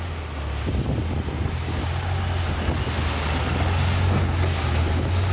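Motorboat running at speed: a steady low engine drone under the rush of water and wind buffeting the microphone, growing a little louder about three seconds in.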